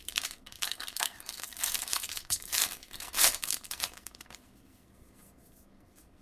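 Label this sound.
card pack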